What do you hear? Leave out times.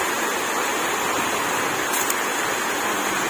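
Steady wash of small waves breaking and running up in shallow surf.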